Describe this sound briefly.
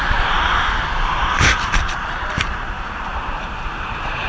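Steady rush of wind across the camera microphone.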